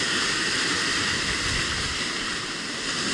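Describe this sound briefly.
Sea surf breaking and washing over rocks.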